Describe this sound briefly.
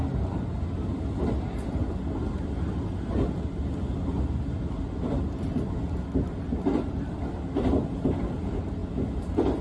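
Diesel railcar running along the line, heard from inside the carriage: a steady low rumble with occasional sharp knocks.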